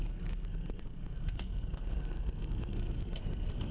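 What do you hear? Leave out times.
Jet airliner's engines and rushing air heard from inside the cabin on landing: a loud, steady rumble with a high engine whine.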